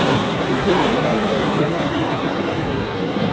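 Small sea waves breaking and washing up on a sandy beach, a steady rush that swells at the start and eases off slightly.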